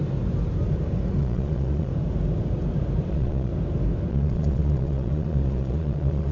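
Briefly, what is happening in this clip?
Car on the move, heard from inside the cabin: a steady low rumble of engine and road noise.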